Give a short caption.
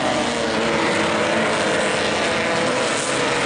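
Engines of several Super 1600 class off-road race buggies running hard on a dirt course. Several engine notes overlap and rise and fall in pitch as the cars accelerate, brake and pass.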